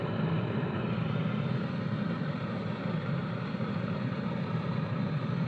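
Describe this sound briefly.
Gas brazing torch flame hissing steadily while silver-brazing a refrigerator condenser tube joint.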